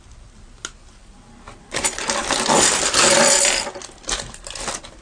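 Small hard plastic Lego pieces tipped out of a plastic bag, clattering and skittering onto a wooden tabletop for about two seconds, with the bag crinkling. A single faint click comes about half a second in.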